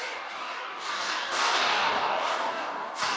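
Ice hockey shooting practice: a few sharp cracks of sticks striking pucks and pucks hitting the net and boards, each ringing out in the rink, over the scrape and hiss of skates on the ice.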